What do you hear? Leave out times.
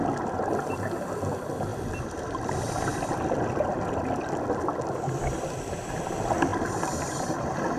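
Underwater sound picked up by a scuba diver's camera.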